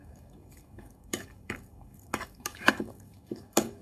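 Thick curd being mixed into gooseberry (amla) pachadi in a bowl: irregular wet squishes and clicks, starting about a second in and coming several times a second.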